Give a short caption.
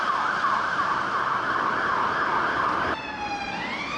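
UK fire engine siren on a fast yelp.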